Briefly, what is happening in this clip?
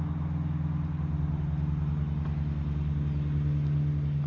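Steady low motor hum, unchanging in pitch.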